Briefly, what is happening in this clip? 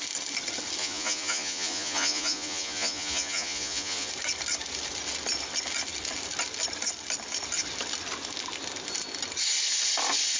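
Glutinous rice sizzling in a hot steel wok while a metal spatula scrapes and tosses it, with many small clicks of metal on metal.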